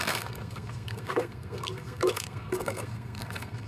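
Plastic handling noise: a plastic cat-food bag rustling and a large plastic jar's screw lid being twisted off, giving a run of clicks and crinkles with a few short squeaks. The sharpest click comes about two seconds in.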